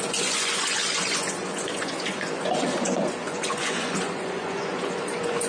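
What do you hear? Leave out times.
Raw chicken pieces being rinsed by hand in a plastic bowl of water: splashing, sloshing and dripping.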